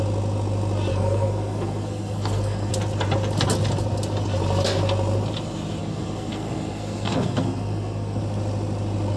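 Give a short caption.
Diesel engine of a JCB 3DX backhoe loader running steadily as it digs soil and loads it into a tractor trolley.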